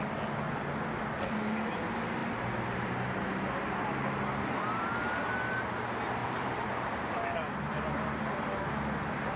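Steady freeway traffic noise with idling vehicle engines. A short rising whistle-like tone comes about four and a half seconds in.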